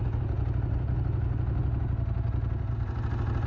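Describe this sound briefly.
Ducati 748 SP's L-twin engine accelerating through the gears, its pitch climbing and dropping back at each upshift.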